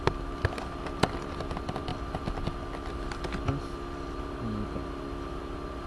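Computer keyboard typing: scattered key clicks, a few near the start and a quick cluster a little past the middle, over a steady faint electrical hum.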